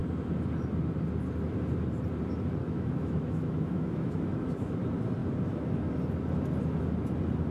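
Steady cabin noise inside an Airbus A320-232 in flight, from its IAE V2500 engines and the airflow, heard from a window seat. It is an even noise with a few steady low hums and no change in level.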